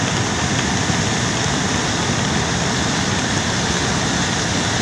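Steady rushing noise of a muddy, flood-swollen river torrent, running at an even level throughout.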